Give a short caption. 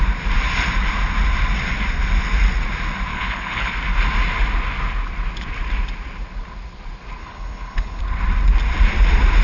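Snowboard sliding down a groomed run, its base and edges scraping and hissing over the snow, with wind rumbling on the microphone.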